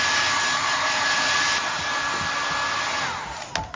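Handheld hair dryer blowing steadily with a high whine, then switched off a little over three seconds in, its whine falling away as the motor winds down. A couple of light knocks follow.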